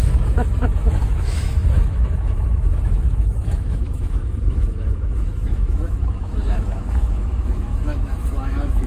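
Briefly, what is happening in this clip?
Vehicle driving on a dirt road: a steady, loud low rumble of engine and road noise, with wind buffeting the microphone.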